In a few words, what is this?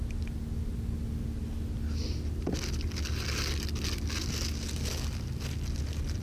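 plastic bag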